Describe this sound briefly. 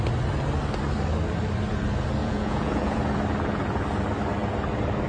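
Race team support cars driving past one after another at low speed, over a continuous low engine drone.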